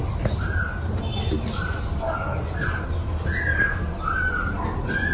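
A bird calling over and over in short, similar calls, more than one a second, over a steady low hum.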